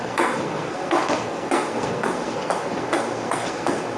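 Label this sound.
table tennis ball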